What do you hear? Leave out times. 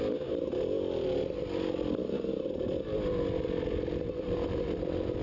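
Dirt bike engine running under load while riding a sandy trail, its revs rising and falling over and over as the throttle is worked, over a steady low rumble.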